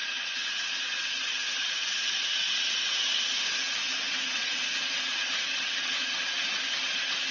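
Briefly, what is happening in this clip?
Battery-powered Plarail toy train (400 series Tsubasa model) running on plastic track: a steady motor-and-gear whine with wheels rattling.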